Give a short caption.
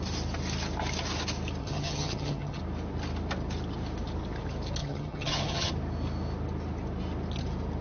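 Eating sounds, chewing with scattered short clicks and scrapes from the takeout bowl and utensil, over a steady low hum from the car running.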